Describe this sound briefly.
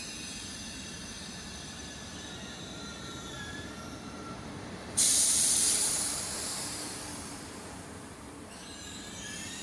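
SBB ETR 610 tilting train rolling away along the platform track.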